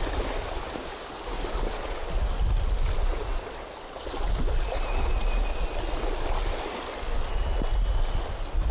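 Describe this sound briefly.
Gusty wind buffeting the microphone in low rumbling surges, over choppy, wind-driven lake waves washing onto a rocky shore.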